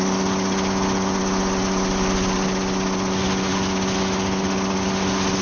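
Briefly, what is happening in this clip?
Small engine of the low-flying aircraft that carries the camera, heard close up, running steadily at an even pitch at constant throttle.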